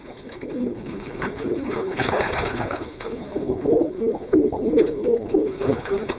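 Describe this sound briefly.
Racing pigeons cooing in their loft: many overlapping low, warbling coos that run on without a break, with a few short clicks among them.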